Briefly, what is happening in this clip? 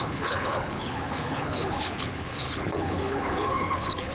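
Small kitchen knife paring the skin off a cauliflower stem held in the hand: a run of short, irregular scraping cuts.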